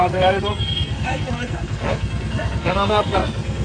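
Voices talking over the steady, evenly pulsing idle of a vehicle engine.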